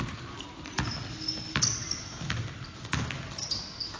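Basketball dribbled on a hardwood gym floor: about five bounces a little under a second apart, with short high sneaker squeaks on the court in between.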